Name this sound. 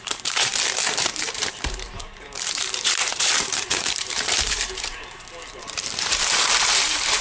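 card pack wrapper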